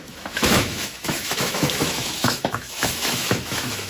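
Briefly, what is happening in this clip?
Plastic sheet draped on a mule rustling and crackling loudly as it is handled and shifts, with scattered knocks and clicks.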